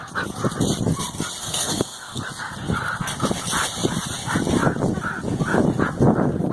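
Standard poodle puppies playing, scuffling through grass and dry leaves with an irregular rustle, along with a few short puppy vocal sounds.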